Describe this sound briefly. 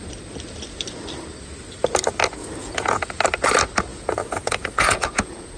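Clicks and clacks of a Tavor TS12 12-gauge shotgun's controls and polymer body being handled and worked, coming in several quick bunches with pauses between.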